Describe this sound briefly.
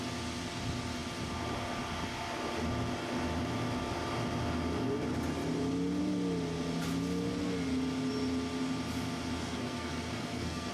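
Diesel engines of a line of railway tie-gang maintenance machines running steadily with a fast, even throb.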